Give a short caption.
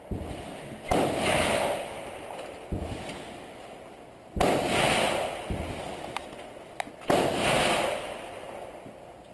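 Rifle shots fired one at a time under a wooden-roofed firing line, each a sharp crack with a long echoing decay.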